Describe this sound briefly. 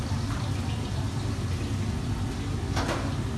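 Steady low rumble of a commercial kitchen's wok station, with a handful of short metal clinks and clanks of a ladle against woks and pans.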